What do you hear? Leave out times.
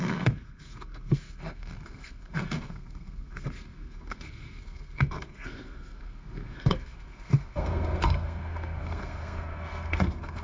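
Plastic interior trim of a Honda S2000's center console clicking, knocking and scraping as it is pried up by hand and its retaining tabs pop loose. Sharp clicks and knocks come irregularly throughout.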